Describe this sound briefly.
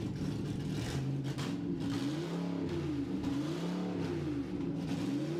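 Dodge pickup's engine running very loud on open headers at a steady fast idle during its camshaft break-in.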